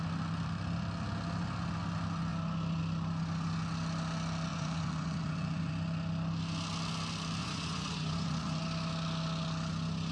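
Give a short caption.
The Honda 690 V-twin engines of a Breeze 420 hovercraft running steadily, with a strong low drone.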